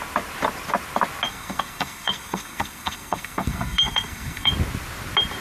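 Pestle pounding in a stone mortar, about four strikes a second, some with a short clinking ring of stone on stone. The strikes slow and stop near the end.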